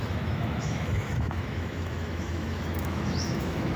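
Massey Ferguson 265 tractor's Perkins diesel engine idling steadily, with a few sharp knocks about a second in.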